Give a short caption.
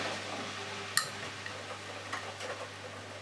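Bosch WAQ283S1GB front-loading washing machine's drum motor running with a steady hum.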